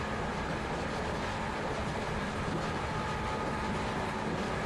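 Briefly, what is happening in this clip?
JR 213 series electric train running along the line, heard from inside motor car KuMoHa 213-3: a steady rumble of wheels on rail with faint clickety-clack, and a steady high tone over it.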